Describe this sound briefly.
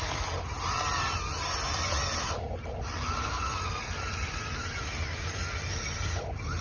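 Electric motors of a Huina 1593 RC excavator whining as it moves its boom and bucket. The pitch wavers as the motors start and stop, with short breaks throughout.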